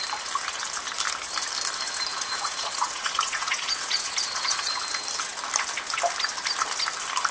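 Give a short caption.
Water trickling and dripping: a steady hiss of running water full of small droplet plinks.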